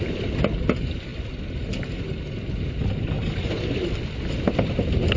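Wind rumbling on the microphone aboard a small boat at sea, with a few short sharp knocks and clicks of gear being handled, twice near the start and a few more past the middle.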